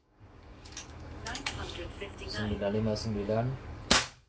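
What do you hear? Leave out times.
Two shots from a PCP air rifle, a Bengal X-Trabig tactical firing 17-grain BL slugs.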